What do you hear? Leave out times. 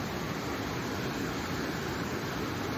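Steady rush of river water pouring through rapids, an even, unbroken noise.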